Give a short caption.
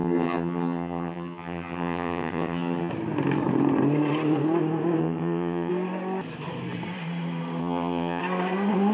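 Rally cars passing one after another, their engines revving hard and rising and falling in pitch through the gears.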